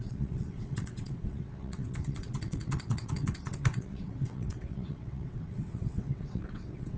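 Computer keyboard typing: quick runs of key clicks, thickest in the middle and thinning out over the last couple of seconds, over a low steady background hum.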